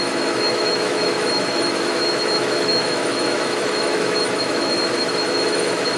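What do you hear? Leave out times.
A few light clicks.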